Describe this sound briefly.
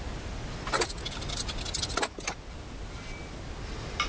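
Small metal hand tools and parts clinking and rattling as they are picked up and handled, in scattered sharp clicks.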